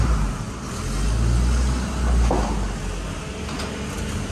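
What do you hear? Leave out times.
A WWII military jeep's four-cylinder flathead engine running and revving unevenly as the jeep is driven slowly out of the workshop, heard from the driver's seat with some body rattle.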